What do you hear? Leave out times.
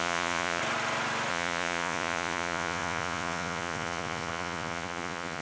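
Briggs & Stratton 17.5 hp lawn tractor engine starting on a little choke.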